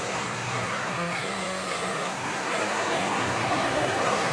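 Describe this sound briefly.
Modified pulling tractor with several supercharged engines going to full throttle as it pulls the weight sled.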